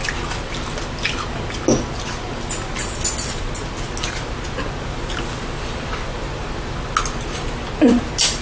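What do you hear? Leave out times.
Close-miked eating sounds: chewing and wet mouth smacks, with scattered light clicks of a fork.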